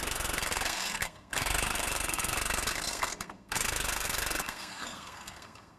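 Impact wrench hammering in three bursts as it breaks loose and backs out the 18 mm track bar bolt, then spinning down with a falling whine.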